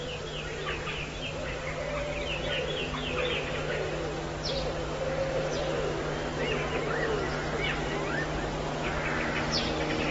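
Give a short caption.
Birds chirping in many short, quick calls, with a lower warbling line beneath them. A steady low hum runs underneath, and the whole sound grows slowly louder.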